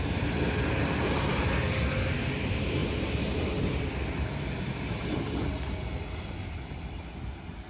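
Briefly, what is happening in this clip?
ICE T (DB Class 411) electric multiple unit passing close by at speed.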